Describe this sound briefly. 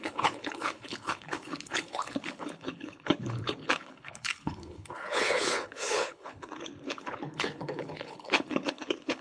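Close-miked chewing of spicy stir-fried mala xiang guo with glass noodles and shrimp: a steady run of wet, sticky mouth clicks and smacks.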